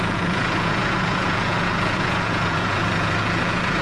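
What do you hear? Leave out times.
Engine of a front-loader tractor running steadily, heard from the operator's seat.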